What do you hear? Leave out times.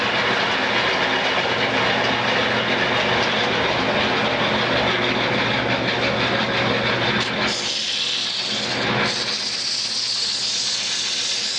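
Wood lathe running with sandpaper pressed against the spinning cherry-and-maple spindle.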